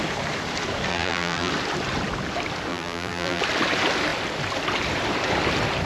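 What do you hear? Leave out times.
Wind and water rushing along a sailboat's hull under way, with small splashes of chop against the boat and wind buffeting the microphone.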